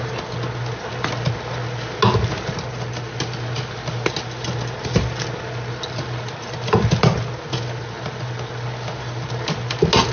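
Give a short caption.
Metal tongs tossing pancit noodles and vegetables in a large stainless-steel pot, with irregular sharp clinks of the tongs against the pot and a faint sizzle underneath. A steady low hum runs beneath it all.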